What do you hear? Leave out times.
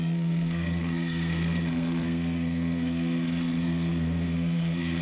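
Light single-engine propeller aircraft's engine and propeller at climb power just after take-off, a steady loud drone.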